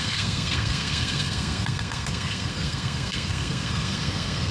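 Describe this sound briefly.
Minced meat sizzling steadily in a frying pan on a gas canister stove, with a few sharp clinks of utensils against the pan.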